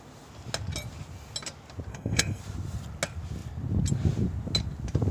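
Metal clinks of a lug wrench and lug nuts being worked at a car wheel hub: a scattering of sharp clinks, with a low rumble building up in the second half.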